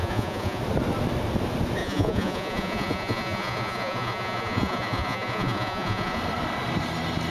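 Vertical wind tunnel for indoor skydiving running at flying speed: a loud, steady rush of air from its fans.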